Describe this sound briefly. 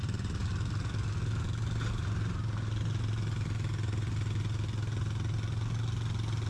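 ATV engine running steadily at a nearly constant pitch, with no marked revving.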